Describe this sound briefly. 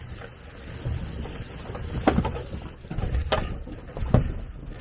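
Nylon canoe spray deck being spread and pulled over the canoe, rustling.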